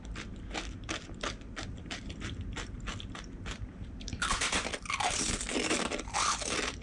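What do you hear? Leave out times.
Close-miked chewing and crunching of pani puri, the crisp fried puri shells crackling between the teeth.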